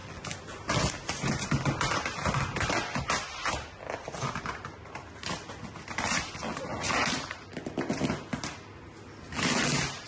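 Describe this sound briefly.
Marine-grade cast vinyl wrap film crackling and rustling in irregular bursts as it is peeled back off a boat hull, stretched and smoothed down by hand.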